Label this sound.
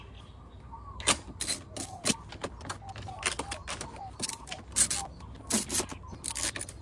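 ratchet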